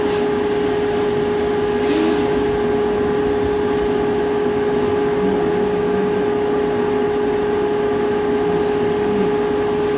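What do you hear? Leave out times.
Strong storm wind blowing and gusting, with a steady droning hum of constant pitch underneath.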